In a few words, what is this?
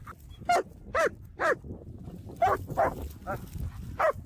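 dog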